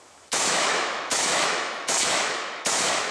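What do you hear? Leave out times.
AR-15 rifle fire.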